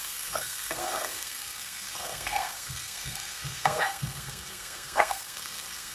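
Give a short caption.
Courgette batons sizzling in oil in a frying pan while a spatula stirs them, with irregular scrapes and knocks against the pan.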